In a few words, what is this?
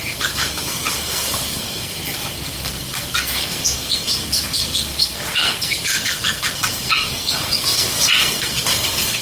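parrotlet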